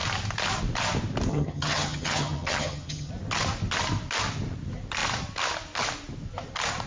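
A group of children clapping together in time, in runs of three or four sharp claps about three a second, with short pauses between runs.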